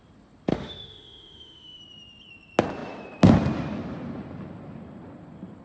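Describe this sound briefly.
Aerial firework shells: a sharp bang.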